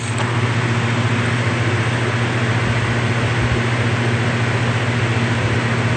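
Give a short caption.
Steady electric hum with a hiss of moving air from a fan running in the room.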